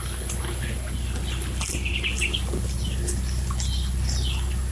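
Birds chirping: several short, high chirps, some falling in pitch, over a faint low steady hum.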